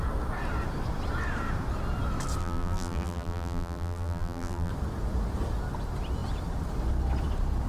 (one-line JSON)
{"title": "Autumn Drive, Teams, Gateshead, UK - Autumn Drive", "date": "2016-08-14 17:30:00", "description": "Heard then spotted pair of finches in a tree, possibly Gold Finches. Quickly grabbed recorder out of pocket and put wind sock on. You can just about make them out amongst sound of children playing and shouting. Sounds also include people laughing, cyclist riding past, car driving and other birds over the river. Recorded on Sony PCM-M10.", "latitude": "54.96", "longitude": "-1.63", "altitude": "4", "timezone": "Europe/London"}